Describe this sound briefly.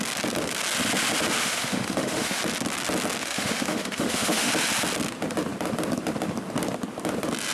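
Fireworks display firing a continuous rapid barrage of aerial shells, with bursts and crackling overlapping without a pause.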